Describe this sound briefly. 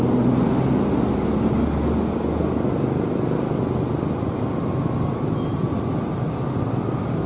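Diesel locomotive engine running as it hauls a passenger train slowly toward the listener: a steady, loud drone whose pitch slowly rises and falls.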